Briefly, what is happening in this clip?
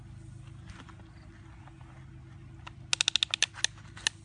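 Plastic toy excavator's arm joints ratcheting as they are worked by hand to dig and dump sand, in several quick runs of sharp clicks. A steady low hum lies underneath.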